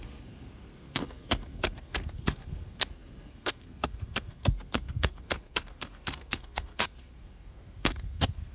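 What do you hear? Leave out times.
A ski pole jabbing and tapping at crusty snow around the edge of a hole.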